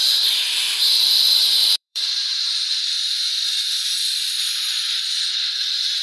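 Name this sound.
hiss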